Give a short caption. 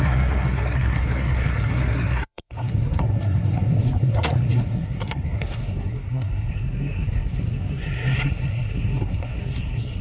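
Car engine running steadily, a low hum heard from inside the cabin.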